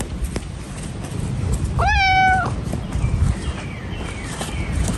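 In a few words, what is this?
cat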